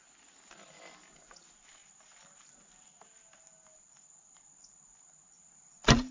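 A Grozer Assyrian biocomposite recurve horse bow is shot: after a quiet hold at full draw, the string is loosed about five and a half seconds in with a single sharp snap and a short low thrum as the arrow leaves. A steady high insect chirr runs underneath.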